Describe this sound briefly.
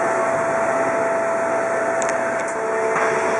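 Hardinge Cobra 65 CNC lathe running with its spindle stopped, a steady machine hum with held tones.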